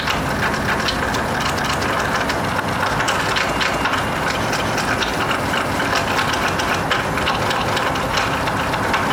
Soundscapes > Nature
Summer midnight rain
Raindrops on the window/metal roof at 4:44am in Seattle, WA.
raining, drops, drip, water, dripping, weather, wet, raindrop, raindrops, droplets, field-recording, shower, rain